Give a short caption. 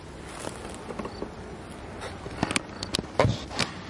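Honey bees buzzing steadily at an open hive while a wooden frame is pried up and lifted out. The frame clicks and knocks against the hive box.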